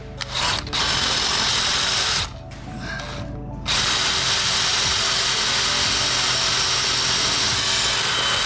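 A cordless DeWalt drill boring a hole through a wooden block with a long bit. There is a short run of drilling, a pause of about a second and a half, then a steady run of about six seconds.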